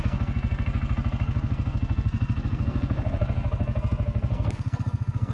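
CFMoto ZForce 500 UTV engine idling, a steady low throb with fast, even pulsing. The sound changes abruptly about four and a half seconds in.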